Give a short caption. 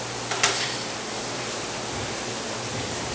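Classroom room tone.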